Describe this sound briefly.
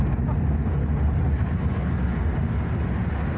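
Steady rumble of a vehicle's engine and tyres pushing through floodwater, heard from inside the cabin.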